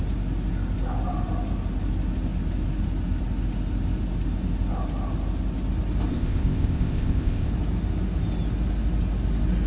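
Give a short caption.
Steady low rumble of an idling vehicle engine, even throughout, with a few faint short high chirps over it.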